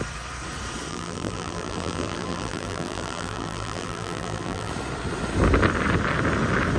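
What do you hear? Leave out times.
Wind buffeting the microphone over a low rumble.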